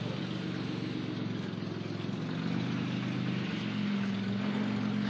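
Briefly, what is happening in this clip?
Engine of a Toyota off-roader built on GAZ-66 axles running steadily.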